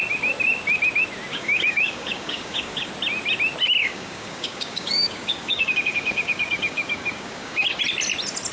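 Songbirds chirping and twittering: runs of short, high chirps and whistles, with a fast, evenly repeated trill about halfway through, over a faint hiss.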